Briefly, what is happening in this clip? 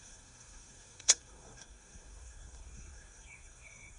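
A fishing rod swished through a cast.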